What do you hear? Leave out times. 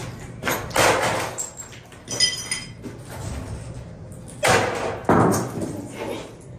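Sledgehammer blows smashing a small plastic-and-metal printer on a wooden stump.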